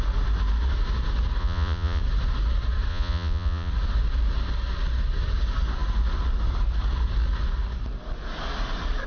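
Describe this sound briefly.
Turbocharged engine of a Super Villain 2000 Turbo UTV (235 hp) running hard on sand, heard on board: a loud, steady deep rumble with a noisy spread of higher sound over it.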